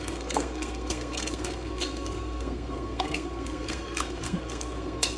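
Wire whisk stirring a thick rice-pudding mixture in a glass bowl: faint, scattered clicks of the wires against the glass.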